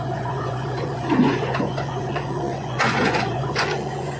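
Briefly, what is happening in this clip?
JCB 3DX backhoe loader's diesel engine running steadily as its backhoe lifts a bucket of mud and swings it toward the tractor, with a few short knocks.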